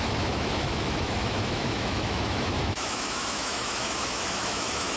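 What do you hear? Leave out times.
Whitewater rapids rushing over and between rocks in a mountain stream: a loud, steady rush of water.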